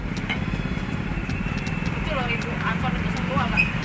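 Wooden pestle scraping and knocking as it grinds peanut ketoprak sauce in a plate, under a steady low rumble like engines and voices talking from about halfway in.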